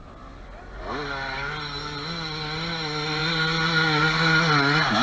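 Dirt bike engine under load, coming in about a second in and climbing a steep dirt hill, its pitch rising and falling with the throttle. It grows steadily louder as the bike nears.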